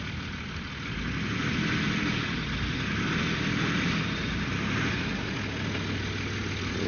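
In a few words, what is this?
car engine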